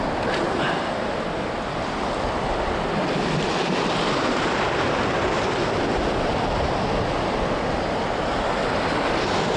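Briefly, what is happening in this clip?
Ocean surf washing and breaking around a wader standing in shallow water, with wind on the microphone.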